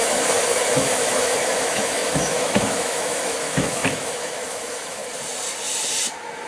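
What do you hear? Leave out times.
Narrow-gauge steam locomotives standing with steam hissing steadily.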